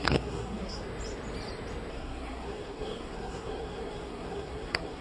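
Steady outdoor background drone with a few faint high chirps, broken by a quick cluster of sharp clicks just after the start and a single click about five seconds in.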